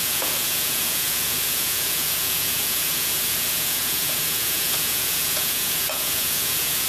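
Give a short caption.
A metal spoon clinking lightly against a stainless steel milk pitcher and a glass as milk foam is spooned onto a drink.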